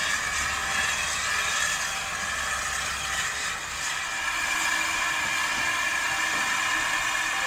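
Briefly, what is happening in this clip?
Steam locomotive letting off steam.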